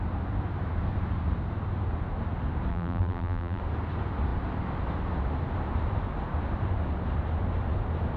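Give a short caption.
Steam locomotive Granite Rock No. 10, a 0-6-0 saddle tank, approaching out of sight: a steady low rumble.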